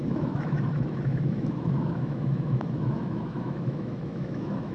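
Muffled underwater ambience picked up by a submerged camera: a steady low wash of water, with a few faint clicks and one sharper click near the middle.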